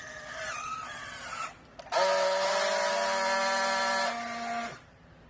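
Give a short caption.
Battery-powered handheld strapping tool on a plastic strap around a clothes bale.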